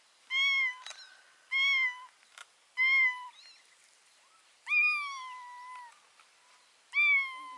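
Very young tabby kitten meowing over and over in thin, high calls about once a second, with one longer drawn-out meow about four and a half seconds in. These are the cries of a kitten separated from its mother.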